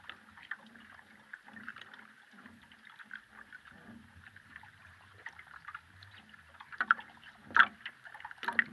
Senheida, Latvia, Senheidas lake underwater
Hidrophone in Sengheida lake...there is a boat swaying at the bridge...
Daugavpils novads, Latgale, Latvija, July 2020